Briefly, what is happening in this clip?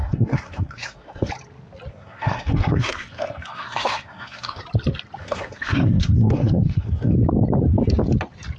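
Choppy seawater sloshing and slapping against the hull of a small wooden outrigger boat, in irregular splashes.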